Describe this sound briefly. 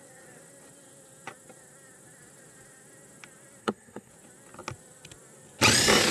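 Honeybees buzzing around the hive, with three short whirring bursts from a cordless screwdriver driving screws into the hive's wooden front.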